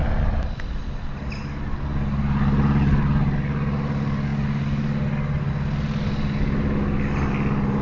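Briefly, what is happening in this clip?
An engine running steadily with a low, even hum.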